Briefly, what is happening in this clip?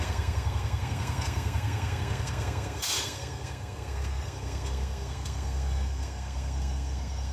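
Heavy diesel truck engine running close by.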